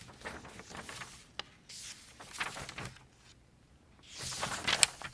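Paper notebook pages being turned by hand, about three page flips, each a short crisp rustle of paper.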